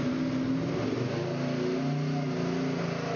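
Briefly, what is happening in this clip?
A 427 cubic-inch 351 Windsor-based stroker V8 running a pull on an engine dynamometer.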